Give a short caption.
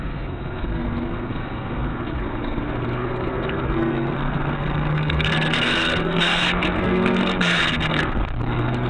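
Car engine and road noise heard from inside the cabin, the engine pitch climbing as the car accelerates.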